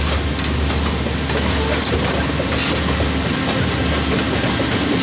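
Passenger train carriages, among them ex-JR West air-conditioned sleeper cars, rolling past with a steady rumble and wheels clicking over the rail joints.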